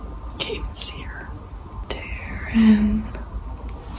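A woman whispering: a few soft breathy sounds about a second in, then a quiet laugh near the end as she starts to whisper a question.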